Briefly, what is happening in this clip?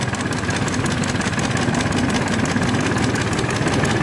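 Miniature steam locomotive on 7¼-inch gauge track, heard from the driver's seat, running steadily with wheel-on-rail noise.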